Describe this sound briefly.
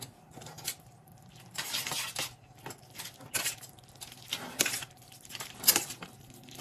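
A slotted spoon stirring and tossing spaghetti in a cream sauce in a stainless steel skillet: irregular scrapes and clinks against the pan with wet squishing of the noodles. A low steady hum runs underneath.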